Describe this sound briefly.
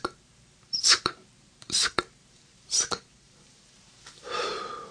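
Whispered "sk" mouth sounds made close into a 3Dio binaural microphone.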